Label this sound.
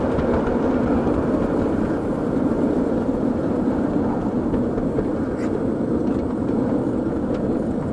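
steam locomotive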